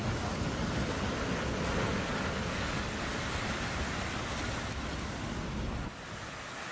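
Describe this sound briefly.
Strong wind over a rough sea: a continuous rush of wind and breaking waves, with wind rumble on the microphone.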